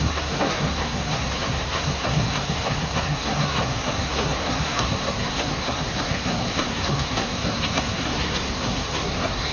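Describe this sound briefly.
Fowler steam roller's steam engine running, a steady hiss and mechanical clatter.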